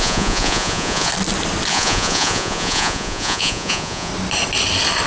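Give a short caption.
Metal offset spatula spreading mascarpone cream over a ladyfinger layer in a ceramic dish: a run of soft, irregular scraping strokes.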